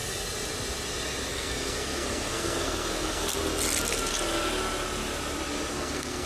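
Crunch of a bite into a crisp fried wonton, a short cluster of sharp crackles about three and a half seconds in, over steady street-traffic noise with engines running.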